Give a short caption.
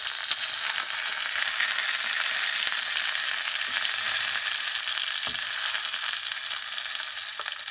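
Pork joint sizzling in its fat and juices in a hot baking tin: a steady, dense crackling hiss, with a couple of faint clicks.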